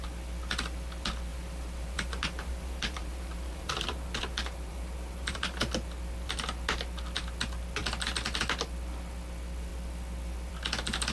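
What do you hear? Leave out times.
Computer keyboard typing: single keystrokes and short quick runs of clicks with pauses between them, over a steady low hum.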